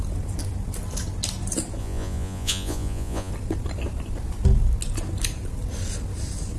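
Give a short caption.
Close-up eating sounds: chewing and biting with many short, sharp wet mouth clicks and crunches.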